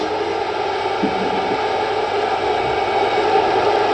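Steady, even background noise, like a hiss, with no clear pitch or rhythm.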